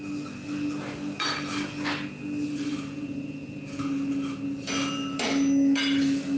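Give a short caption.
Kitchen tongs clinking and scraping against ceramic bowls and a baking dish a few times as pork chops are dipped in egg and breadcrumbs, over a steady low hum.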